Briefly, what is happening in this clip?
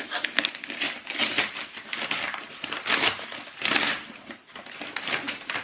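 Brown paper parcel wrapping being slit with a box cutter and torn open by hand, in loud, irregular bursts of rustling, crackling and tearing paper.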